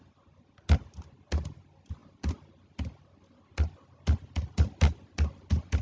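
Typing on a computer keyboard: separate keystroke clicks, a few spaced presses, a short pause, then quicker typing from about three and a half seconds in.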